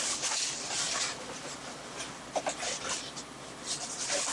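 Hands rubbing and scuffing faintly on a large cardboard shipping box, with a few light scrapes near the start, in the middle and near the end.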